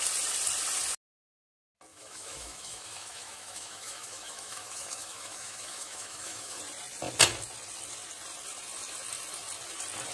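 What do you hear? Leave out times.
Chicken sauté sizzling steadily in a hot pan as it is spooned out.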